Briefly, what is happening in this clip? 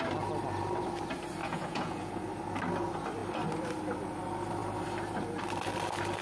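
JCB backhoe loader's diesel engine running steadily under hydraulic load as the backhoe bucket digs through soil and tree roots, with frequent sharp knocks and cracks from the bucket.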